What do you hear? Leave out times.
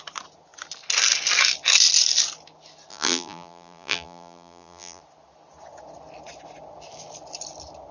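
Small plastic toy containers being handled: a run of sharp plastic clicks and snaps as cases are opened and closed, with a few longer rustling hisses as glitter and beads are shaken out onto the slime.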